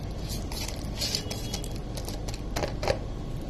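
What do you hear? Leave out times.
Fingers mixing spice powders and ginger-garlic paste into a masala on a steel plate.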